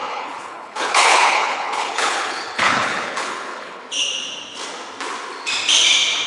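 A squash rally: racket strikes and the ball smacking off the court walls, a sharp hit about every second and a half, each echoing in the enclosed court. Short high shoe squeaks on the wooden floor come midway and again near the end.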